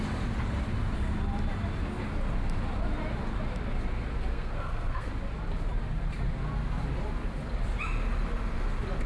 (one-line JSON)
{"title": "Dazhi St., Zhongshan Dist. - walking in the Street", "date": "2014-03-15 18:11:00", "description": "walking in the Street, Traffic Sound\nBinaural recordings", "latitude": "25.08", "longitude": "121.55", "timezone": "Asia/Taipei"}